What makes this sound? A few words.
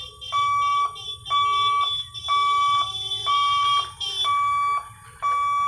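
warning buzzer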